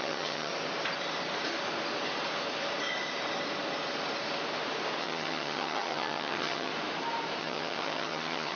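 Bottling-line machinery running: crate and carton conveyors and a case packer moving glass bottles. The result is a loud, continuous clatter with scattered sharp clinks.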